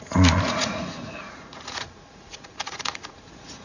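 A tall WitEden 3x3 cuboid puzzle cube being turned by hand: a low plastic thump about half a second in, then scattered light clicks as the layers turn. Its many stacked pieces catch on one another, so it turns stiffly.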